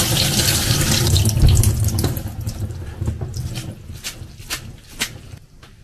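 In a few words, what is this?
water tap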